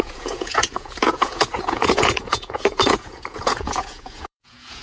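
Jumper cables from a portable jump starter kit being handled, their metal clamps clinking and rattling in a quick run of small clicks and knocks that thins out after about three seconds.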